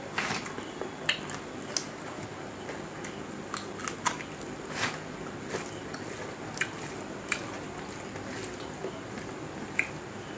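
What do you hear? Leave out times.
A person chewing and biting food.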